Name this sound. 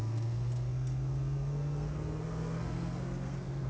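car engine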